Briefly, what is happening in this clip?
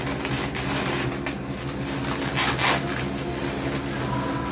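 Rustling and rubbing of balloons being handled as a latex twisting balloon is wrapped around a foil number balloon.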